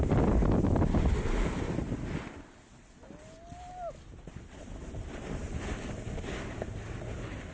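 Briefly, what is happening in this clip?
Wind buffeting the microphone while moving down a ski slope, mixed with the hiss and scrape of sliding on packed snow.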